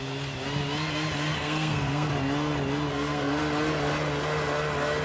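Snowmobile engine running steadily while towing an inflatable raft over snow, its pitch wavering slightly.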